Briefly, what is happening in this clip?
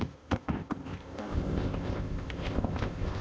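Honey bees buzzing around an open hive.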